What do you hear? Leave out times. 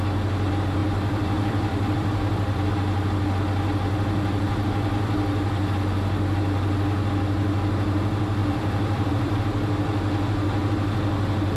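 Twin Austro AE300 diesel engines and propellers of a Diamond DA42-VI in cruise flight, heard inside the cockpit as a loud, unchanging drone: a deep steady hum with fainter steady higher tones above it.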